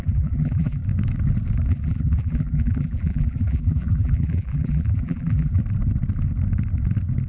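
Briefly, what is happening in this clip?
Steady low rumble of wind buffeting the microphone of a camera moving along a gravel track, mixed with tyre noise on the loose stones.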